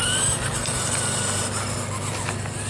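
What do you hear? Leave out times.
HBX Vanguard 903 1/12-scale electric RC truck driving on asphalt, its motor whining in short rising bursts as it accelerates.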